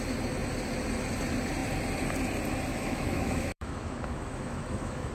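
Steady outdoor street noise of road traffic, with no pitched engine standing out. It cuts out completely for a split second just under three and a half seconds in, then resumes slightly duller.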